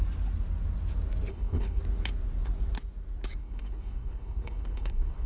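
Small clicks and scrapes of a plant stem knocking and rubbing inside a plastic bottle of rooting powder, over a steady low rumble.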